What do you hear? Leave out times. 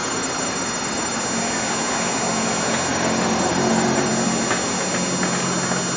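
Steady hiss with faint low humming, and a few light clicks scattered through.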